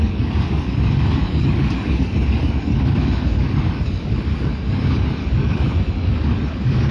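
Freight train cars rolling past close by: a steady, loud low rumble of wheels on rail.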